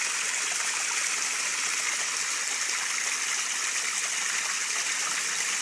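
Water splashing and trickling steadily at the surface of a koi pond, an even rushing sound with no breaks.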